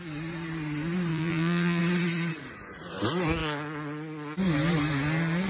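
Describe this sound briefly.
Dirt bike engine revving hard and shifting through the gears, with the throttle shut off a few times so the sound drops away briefly.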